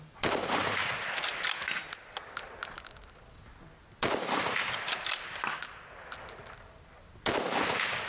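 Three rifle shots from a 6.5 Creedmoor bolt-action rifle with a muzzle brake, spaced about three and a half seconds apart, each followed by a rolling echo. Sharp metallic clicks of the bolt being cycled follow each shot.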